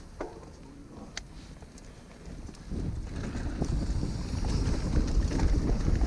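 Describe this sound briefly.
Wind buffeting a helmet-mounted GoPro and knobby tyres rolling over a dirt trail as a downhill mountain bike descends, with a stream of small knocks and rattles from the bike over rough ground.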